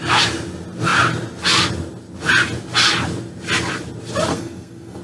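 Short, irregular swishes of a foam paint brush stroking paint onto a refrigerator door, about one every half second to a second, over a steady low hum.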